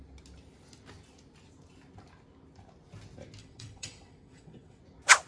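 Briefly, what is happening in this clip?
Light ticking of a chow chow puppy's claws on a wooden floor as it moves and lifts a paw.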